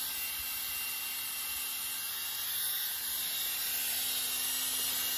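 Milwaukee M12 cordless impact driver spinning freely without hammering, a steady whine that stops briefly about two and a half seconds in and then starts again.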